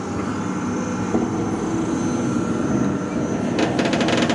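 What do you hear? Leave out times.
Komatsu PC200 hydraulic excavator's diesel engine running steadily under load as the machine works its arm and bucket.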